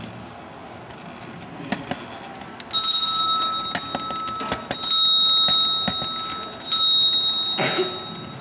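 A small temple bell struck three times, about two seconds apart; each stroke rings high and clear and slowly fades. There is a dull knock near the end.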